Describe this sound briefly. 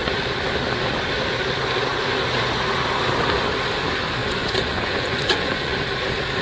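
Steady wind rush and road noise picked up by a bicycle-mounted camera riding at speed, with motor traffic on the road.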